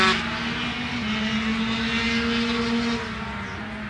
Unnamed Road, Derby, UK - British Motorcycle Grand Prix 2004 ... 125 free practice ... contd ...
British Motorcycle Grand Prix 2004 ... 125 free practice ... contd ... one point stereo mic to minidisk ... date correct ... time optional ...